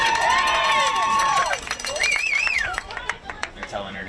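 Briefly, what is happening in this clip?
Many overlapping voices of spectators and players shouting and calling out during a girls' lacrosse game, with no single clear talker.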